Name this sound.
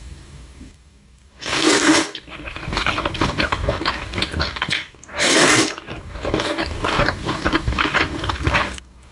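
chewing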